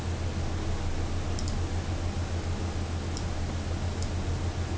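A few faint computer mouse clicks, spread out, over a steady low hum.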